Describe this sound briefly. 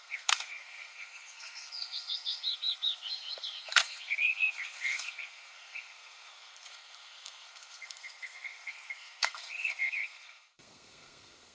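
Several songbirds singing in woodland, in short repeated chirping phrases that overlap.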